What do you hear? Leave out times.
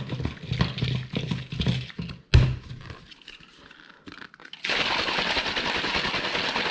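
A plastic shaker cup with a metal mixing whisk inside, mixing pre-workout powder into water.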